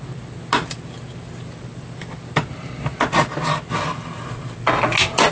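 A rotary cutter trimming the edge of a stack of paper against a ruler on a cutting mat: short scraping of the blade through the paper among several sharp clicks and taps as the ruler, cutter and paper are handled, the loudest two a little before the end.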